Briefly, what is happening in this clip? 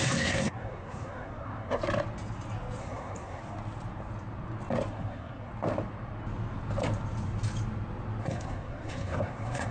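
Tap water running into a sink in three spells.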